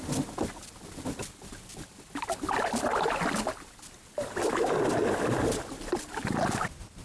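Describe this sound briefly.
Kayak paddle strokes.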